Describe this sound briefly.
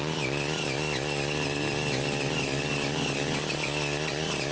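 Small 5 hp engine of a CY80 walk-behind mini tiller running hard under load while its six rotary tines churn through orchard soil.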